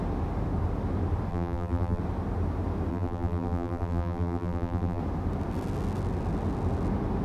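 Steady in-cabin noise of a 2020 Volkswagen Tiguan cruising at about 50 mph: a low road and wind rumble with its 2-litre turbo four-cylinder engine underneath. It measures around 59 decibels on a sound meter.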